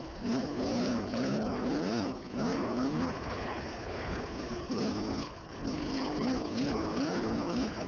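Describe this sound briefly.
Dirt bike engine revving up and down over and over as it is ridden hard along a trail, the pitch climbing under throttle and dropping off on shifts and between bursts.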